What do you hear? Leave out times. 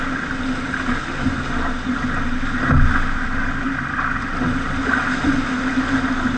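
Pogo 30 sailing yacht under way at sea: water rushing along the hull with a steady hum, broken by a few short low thumps.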